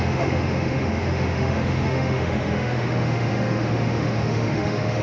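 Motorboat engine running steadily while the boat is under way, heard from on board: an even low hum under a broad rush of water and air.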